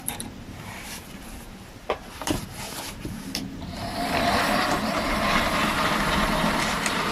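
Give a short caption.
A few sharp clicks.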